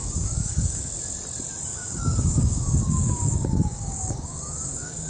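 A far-off siren wailing, its pitch rising and falling slowly, about one full sweep every four seconds. Insects trill steadily underneath, with low rumbles of wind or handling on the microphone.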